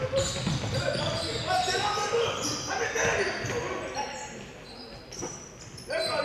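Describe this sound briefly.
A basketball bouncing on a hardwood gym floor during live play, with indistinct voices echoing in a large hall.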